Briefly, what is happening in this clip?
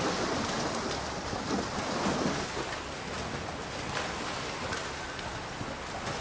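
Steady rushing and splashing of water as people wade neck-deep through a flooded cave.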